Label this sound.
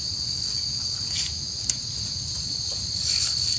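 insect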